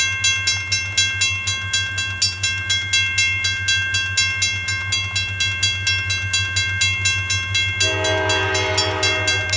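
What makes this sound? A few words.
train horn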